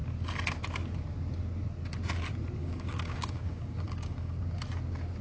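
Scattered light metal clicks and rattles of a fish lip-grip and scale being handled to weigh a caught snakehead, a few clicks close together about half a second in, then more spread out.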